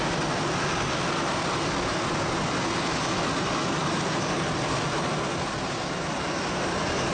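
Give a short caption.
Steady jet noise from an Airbus A330-300 on the apron while a tug pushes it back.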